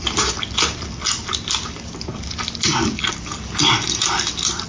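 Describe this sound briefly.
Close-up eating sounds of a person biting, chewing and sucking meat off cola-braised chicken wings: a run of wet smacks and clicks with several longer, louder noisy bursts.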